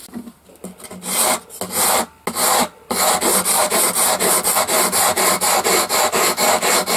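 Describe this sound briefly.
Wood being abraded by hand in back-and-forth strokes.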